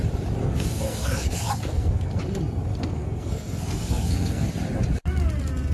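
Hands sweeping over an 18-ounce vinyl banner, pressing it onto double-sided mounting tape: two hissing rubs about a second long each, over a low outdoor rumble. A brief falling squeal near the end.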